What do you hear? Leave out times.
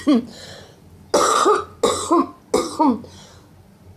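A woman coughing hard after taking a hit of cannabis smoke from a bong, the smoke irritating her throat.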